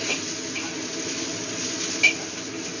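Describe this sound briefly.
Metal ladle and spatula scraping and clinking irregularly against a wok while meat pieces sizzle in it, over a steady low hum.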